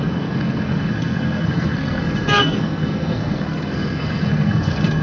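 Motor vehicle running steadily with road noise, heard from inside the moving vehicle, with one short horn toot about two and a half seconds in.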